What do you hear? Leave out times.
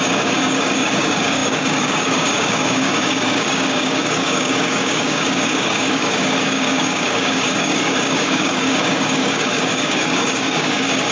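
Atlas-Craftsman metal lathe running under power while its tool takes a turning cut along a round bar toward the tailstock's live center.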